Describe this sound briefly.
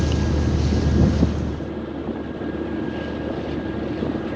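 Ship under way: a steady machinery hum with water rushing along the hull.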